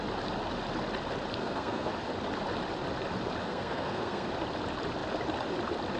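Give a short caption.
Nature sound clips joined one after another: a low rumble with a few short calls.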